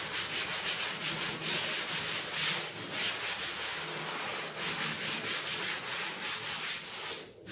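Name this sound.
chalkboard erasing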